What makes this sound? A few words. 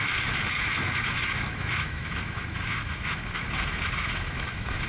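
motorbike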